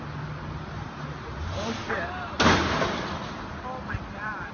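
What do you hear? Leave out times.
A vehicle engine running.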